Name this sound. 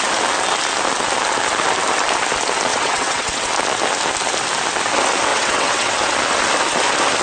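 rain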